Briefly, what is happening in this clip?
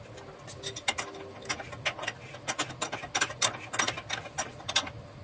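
Hand tools on radiator mounting bolts: a ratchet and a wrench working, giving irregular runs of light metallic clicks.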